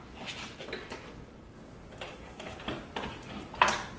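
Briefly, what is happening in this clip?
Hands working on plastic center-console trim and its wiring-harness connectors: an irregular series of clicks, knocks and rustles.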